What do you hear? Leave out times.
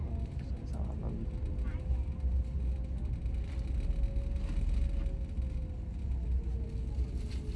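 A passenger ferry's engines running under way, with a deep steady rumble and a drone that slowly rises and falls in pitch as the ferry pulls away and turns.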